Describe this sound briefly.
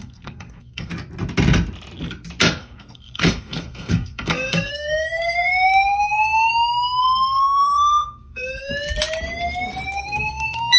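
Voice-evacuation fire alarm speaker sounding its whoop evacuation tone.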